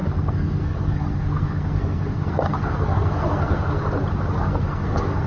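Steady low engine drone, like a boat's engine running, under a soft rushing wash, with one sharp click about two and a half seconds in.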